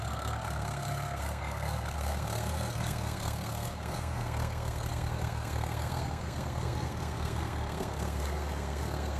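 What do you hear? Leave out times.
Diesel engines of two Mahindra tractors running steadily under load as one tows the other, a Mahindra 575 DI hitched to a loaded trolley, by chain through mud.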